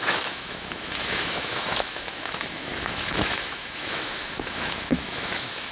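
Reed stems and leaves rustling and scraping against the camera and clothing as someone pushes through a dense reed bed, with one sharp click about five seconds in.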